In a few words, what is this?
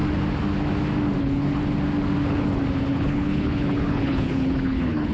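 jet ski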